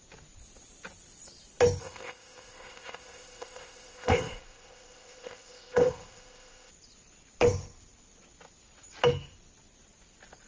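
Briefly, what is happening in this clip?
Sledgehammer striking steel splitting wedges set in a stone to split it.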